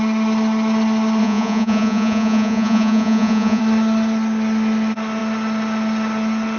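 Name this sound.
sander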